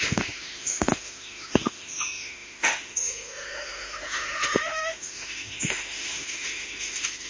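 Birds calling: short pitched calls and faint high chirps, with a few sharp knocks near the start and about two and a half seconds in.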